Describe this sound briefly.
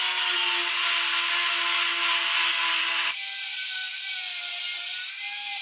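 Handheld rotary tool spinning at high speed with a small sanding drum, grinding along a small iron blade: a steady high whine over an abrasive hiss.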